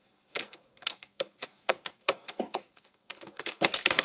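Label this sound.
clicks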